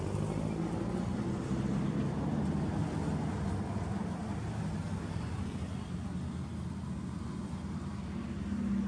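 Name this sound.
truck engine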